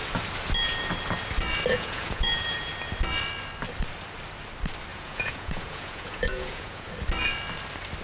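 Sharp metallic clinks in a steady rhythm, about eleven of them, a little more than one a second, each ringing briefly at the same bright pitches.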